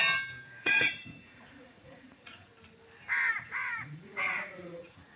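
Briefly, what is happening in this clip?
A crow cawing.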